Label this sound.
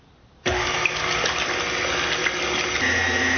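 electric mixer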